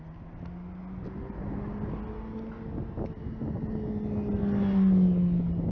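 A motor vehicle passing on the road, its engine hum growing louder to a peak about four and a half seconds in and then dropping in pitch as it goes by.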